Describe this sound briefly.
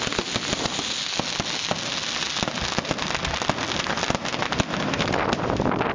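Fireworks going off in a continuous rapid barrage of bangs and crackles.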